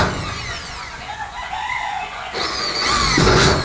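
Handheld power drill boring holes up through a spandrel ceiling panel, in two bursts. The first ends about half a second in. The second starts about two and a half seconds in, squealing as the bit cuts and loudest just before it stops near the end.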